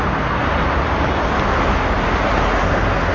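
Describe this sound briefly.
Steady street traffic noise from passing cars.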